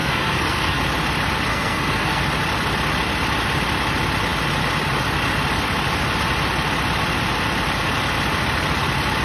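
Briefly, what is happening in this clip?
A parked fire truck's diesel engine idling steadily, a constant even rumble with faint steady tones above it.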